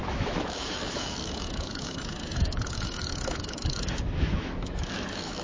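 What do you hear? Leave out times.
Daiwa spinning reel being cranked against a big hooked crevalle jack.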